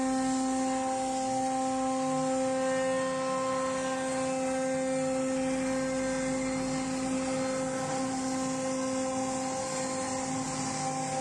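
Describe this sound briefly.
CNC router spindle cutting an aluminium composite panel: a steady high-pitched whine with a hiss of cutting.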